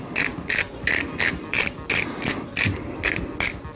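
Hand pepper grinder being twisted, cracking peppercorns in an even run of short grinding strokes, about three a second.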